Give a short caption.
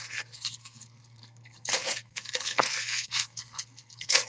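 Bowman Chrome football card pack wrappers being torn open and crinkled by hand, in quick irregular bursts of tearing and rustling.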